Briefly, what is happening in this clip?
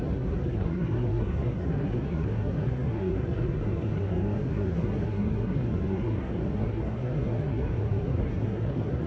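Motorcycle engine pulling at a steady cruising speed on a highway climb, with heavy wind and road noise.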